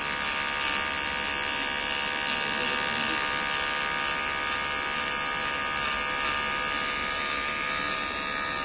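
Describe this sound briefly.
Cordless electric hair trimmer running with a steady buzz as it trims a man's beard.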